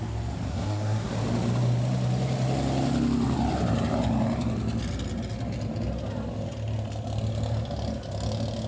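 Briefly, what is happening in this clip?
Car engine running steadily close by.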